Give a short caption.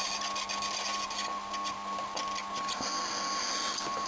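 Steady electrical hum and whine of a board preheating station, with a few short stretches of high hiss and faint ticks as a soldering iron is dragged along the chip's pins.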